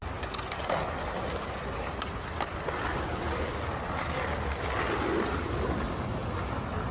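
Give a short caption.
Skateboard on concrete.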